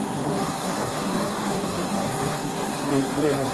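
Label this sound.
gas torch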